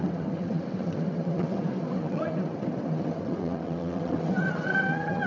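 Bumper cars running on a rink: a steady hum and rumble with voices underneath. Near the end a long drawn-out call rises and then drops away.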